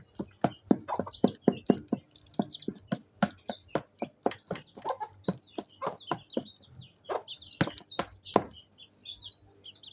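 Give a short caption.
Wooden stick pounding and mashing ripe bananas in a plastic basin.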